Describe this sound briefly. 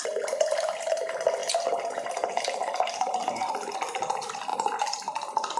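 Water poured steadily from a pitcher into a glass tumbler, the pouring tone rising slowly in pitch as the glass fills.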